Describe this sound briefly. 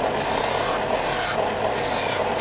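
Bench-top combination belt and disc sander running steadily while small pine blocks are pressed against the spinning sanding disc to round their ends.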